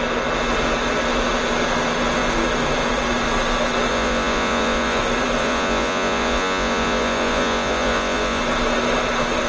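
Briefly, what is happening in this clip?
Hot air rework station blowing steadily: a constant rush of air with a steady hum underneath, as a capacitor is reflowed back onto a laptop motherboard.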